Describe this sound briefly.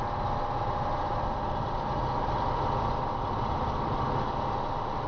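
Ural logging truck's YaMZ-238 V8 diesel engine running steadily while the truck drives along, loud and unchanging, with a constant higher tone over the low hum.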